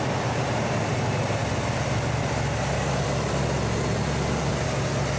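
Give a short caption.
The 1982 Pontiac Trans Am's factory 305 V8 idling steadily just after starting, with an even, unchanging low engine note.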